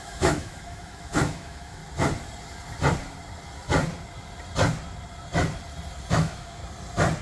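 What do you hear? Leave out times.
Steam locomotive pulling away with its train.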